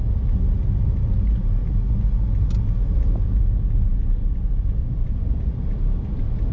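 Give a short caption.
Inside the cabin of a Perodua Myvi 1.3 on the move: a steady low rumble of engine and road noise.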